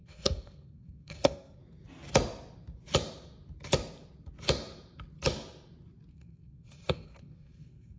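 A chef's knife slicing down through a small Persian cucumber, about nine crisp strokes roughly one a second, with a slightly longer pause before the last one. Each stroke ends in a sharp click as the blade stops on the chopsticks laid either side, which keep it from cutting all the way through.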